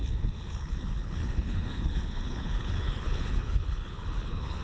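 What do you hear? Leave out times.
Rice combine harvester engine running steadily, with wind buffeting the microphone.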